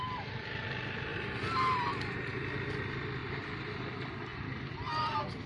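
Domestic geese giving three short, soft honking calls, spaced a few seconds apart, over a steady low background rumble.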